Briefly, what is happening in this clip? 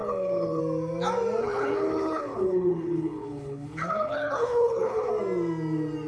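A dog howling in long, drawn-out calls that rise and fall in pitch, with overlapping howls.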